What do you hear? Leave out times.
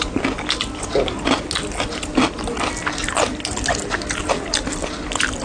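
Close-up sounds of a man eating rice and fish curry by hand: chewing and lip smacks with fingers squishing and mixing food on a plate, making a steady run of small wet clicks over a faint steady hum.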